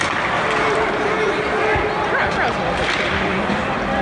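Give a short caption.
Hockey arena crowd during live play: a steady din of many voices talking and calling out at once, with a few brief sharp knocks.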